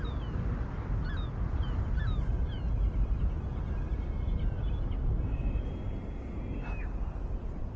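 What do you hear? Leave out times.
Birds calling over a steady low wind rumble.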